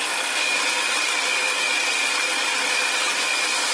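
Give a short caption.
Electric hand mixer running steadily, its wire beaters whisking thin liquid batter in a glass bowl.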